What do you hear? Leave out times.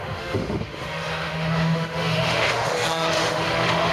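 Radical SR1 race cars passing at speed, their high-revving engines climbing in pitch through the gears and falling away, over several passes.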